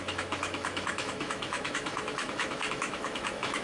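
Computer keyboard's F8 key tapped repeatedly and rapidly in evenly spaced clicks while the PC boots, to call up the Windows 7 Advanced Boot Options menu.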